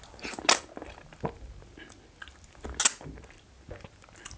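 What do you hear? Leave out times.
Close-miked eating mouth sounds from chewing soft starch dough and catfish head in banga soup: wet chewing and lip smacks in a run of short sharp clicks.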